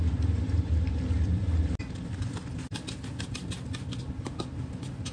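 Metal spatula scraping and tapping against an iron wok while stirring, a quick run of short scrapes starting about three seconds in. Under it runs a low steady rumble that drops about two seconds in.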